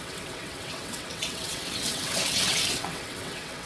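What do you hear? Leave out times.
Kitchen tap running into the sink while a cleaning cloth is rinsed under it.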